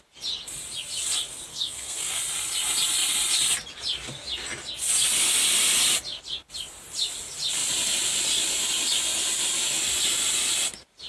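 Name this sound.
spray paint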